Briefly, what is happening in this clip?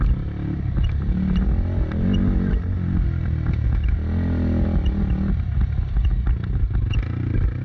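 Motorcycle engine running, its pitch rising and falling again and again as it revs, over a constant low rumble, with scattered clattering knocks.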